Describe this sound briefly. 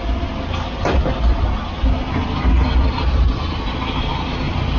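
Chevrolet big-block 454 V8 marine engine idling steadily in an open engine bay, its throttle cable not yet connected; a noisy, brand-new engine.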